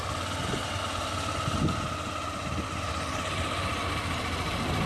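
A vehicle engine running steadily with low wind rumble on the microphone, slowly growing louder toward the end.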